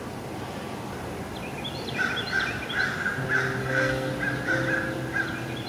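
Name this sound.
bird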